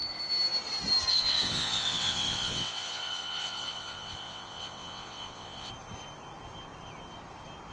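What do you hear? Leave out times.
Tamjets TJ80SE electric ducted fan with a Neu 1509 motor, powering a HABU 32 model jet in flight, giving a high whine whose pitch slides up and down with the throttle.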